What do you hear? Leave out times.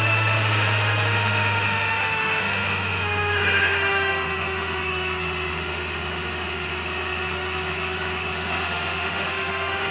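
Motorcycle engine running at a steady cruising speed, heard from a camera mounted on the bike next to the fairing, its pitch drifting gently up and down with the throttle.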